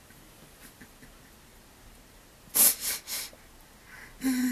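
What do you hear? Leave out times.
A man sobbing: shaky gasping breaths and short broken cries come in several bouts.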